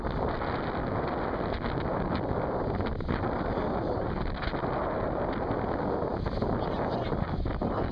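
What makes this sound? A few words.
wind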